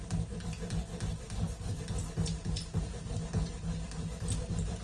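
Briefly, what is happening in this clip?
3D-printed carbon-fibre PLA hand saw cutting a thin strip of wood.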